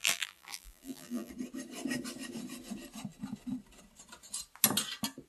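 A knife sawing horizontally through a soft sponge cake in quick back-and-forth strokes, after a brief rustle of parchment paper being pulled off the cake. About four and a half seconds in comes one louder, brief scrape, then the sound stops.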